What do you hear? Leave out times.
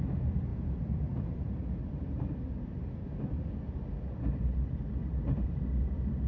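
Inside a limited express diesel railcar running at speed: a steady low rumble of wheels on rail, with scattered sharp clacks over rail joints.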